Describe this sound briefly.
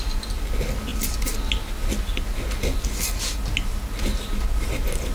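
A small flat chisel cutting into a carved woodblock by hand, pressed straight down into the wood: irregular light clicks and scrapes of the steel blade as wood is sliced away, over a steady low hum.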